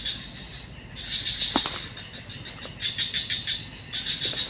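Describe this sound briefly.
Forest insects calling.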